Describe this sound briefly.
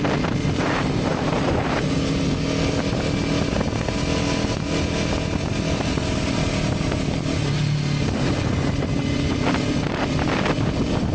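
Kawasaki Ninja 250 motorcycle engine running steadily while the bike cruises, heard from on board with wind rushing past.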